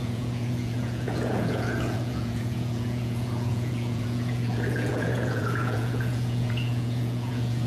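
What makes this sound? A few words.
aquarium water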